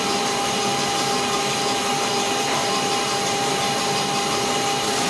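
Horizon SPF-20A stitcher-folder running through its automatic setup: a steady mechanical whir with a few held whining tones from its motors.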